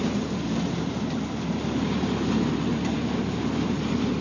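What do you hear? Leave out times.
Tractor-driven mobile rice mill running steadily: a continuous mechanical drone from the mill's machinery and the Powertrac Euro 50 tractor's diesel engine powering it.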